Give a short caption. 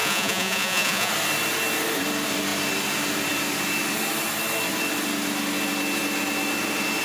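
Sebo X7 upright vacuum cleaner running steadily as it is pushed over carpet and a shaggy rug, with a thin, steady high whine over its motor hum.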